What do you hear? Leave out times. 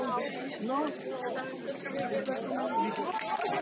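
Players' voices calling and chattering across a football pitch.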